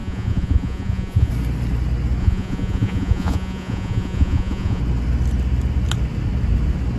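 Steady low rumble of outdoor background noise, with a few faint clicks and one sharp click about five and a half seconds in as the plastic-topped metal stake of a path light is handled and pressed into the ground.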